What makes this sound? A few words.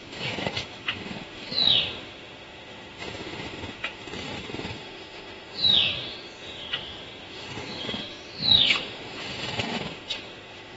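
bird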